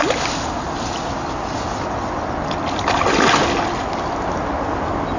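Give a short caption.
Hooked carp thrashing at the water's surface during the fight, a few separate splashes over a steady slosh of disturbed water.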